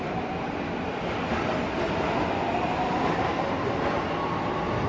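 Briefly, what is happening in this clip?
Sanyo 6000 series electric train pulling out of an underground station.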